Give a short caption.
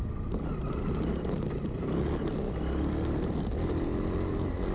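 Single-cylinder four-stroke motorcycle engine pulling along a rough dirt trail, heard close from the bike itself. The engine note rises and falls several times as the throttle is opened and closed.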